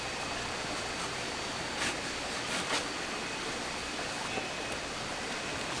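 Steady background noise, with a knife scraping briefly across a plastic cutting board a couple of times, about two and three seconds in, as flatfish skin is cut away from the fillet.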